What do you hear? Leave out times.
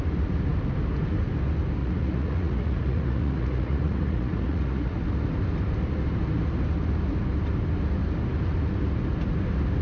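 Steady low rumble and rush of airliner cabin noise inside an Airbus A320-214 in descent: airflow over the fuselage and its CFM56 engines, heard from a window seat.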